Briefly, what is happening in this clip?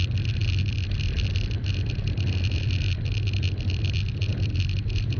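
Steady rush of wind on the microphone with tyre noise from a bicycle being ridden along a road: an even, continuous rumble that does not change.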